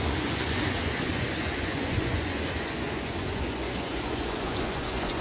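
Heavy rain pouring steadily onto a paved street and sidewalk, a constant hiss of falling and splashing water.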